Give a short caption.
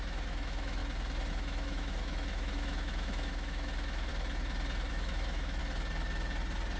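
An engine running steadily at idle: a constant low drone with an even fine pulse.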